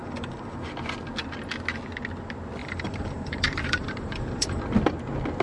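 Steady low rumble of a moving car heard from inside the cabin, with scattered light ticks throughout.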